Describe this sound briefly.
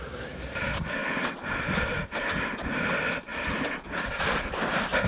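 A trail runner breathing hard on a steep climb.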